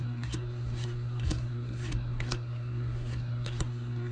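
Disney Lorcana trading cards being flipped through one at a time, a crisp card slide or snap about twice a second, over a steady low hum.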